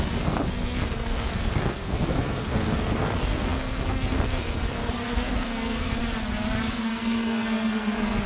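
3DR Iris+ quadcopter's electric motors and propellers buzzing steadily in flight, heard close from the drone's own camera microphone, with wind rumbling on the microphone. The buzz rises slightly in pitch about halfway through.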